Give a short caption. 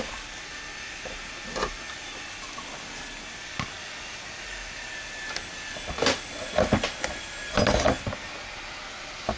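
Scattered light clicks and knocks of hard plastic and metal as a disassembled headlamp's bi-xenon projector and its plastic swivel frame are handled and turned.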